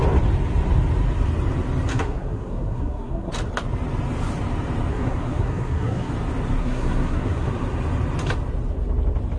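Diesel engine of a 1997 Daewoo concrete mixer truck running steadily with a deep rumble, with a few short sharp clicks over it.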